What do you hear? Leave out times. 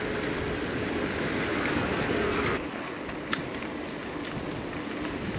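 Wind rushing over the microphone while cycling, with bicycle tyres rolling on a paved road and a few sharp rattles from the bikes.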